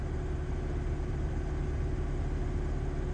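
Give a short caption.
Light-sport airplane's piston engine idling steadily with the propeller turning, heard from inside the cockpit.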